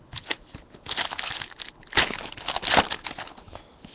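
Wrapper of a basketball trading-card pack crinkling and tearing as it is ripped open, in two bursts of about a second each, with short clicks of cards being handled.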